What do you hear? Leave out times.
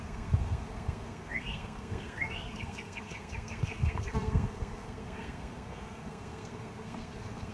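Honeybees buzzing faintly around the hive.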